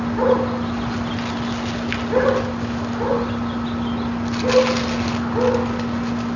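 An animal calling in short, pitched notes that come in pairs, three pairs in all, over a steady low hum.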